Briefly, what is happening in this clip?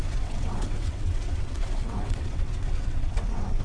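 Car driving on a wet road, heard from inside the cabin: a steady low rumble of engine and tyres on wet tarmac.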